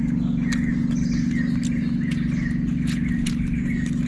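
A bird giving short chirps over and over, under which runs a steady low hum, with a few scattered light clicks.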